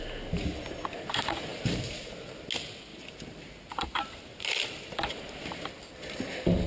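Footsteps over a debris-strewn floor, with a handful of sharp cracks and clicks of debris crunching underfoot and low thuds of the steps.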